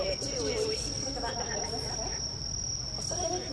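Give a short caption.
Night insects chirring in one unbroken, steady high-pitched drone, over the chatter of many people talking nearby and a low rumble.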